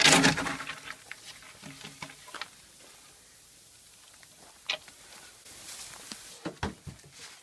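Knocks, bumps and scrapes from a sheet of plywood being handled and stood against a doorway, the loudest about half a second in, with more scattered knocks later.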